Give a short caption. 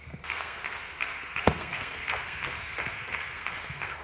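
A few table tennis ball clicks as the rally ends.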